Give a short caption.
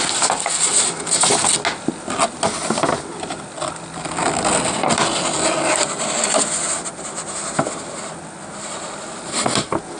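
Handling noise from a plastic pistol holster and its paper instruction leaflet worked in gloved hands.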